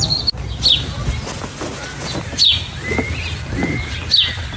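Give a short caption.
Birds chirping.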